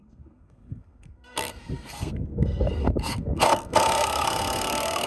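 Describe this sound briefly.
Cordless drill driving a screw into a wooden post. A couple of knocks and handling clicks come first.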